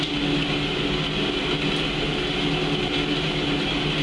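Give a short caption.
Horizontal metal-cutting band saw running steadily, its blade working through 3-inch 1018 steel round stock; a steady hum with a high whine over it.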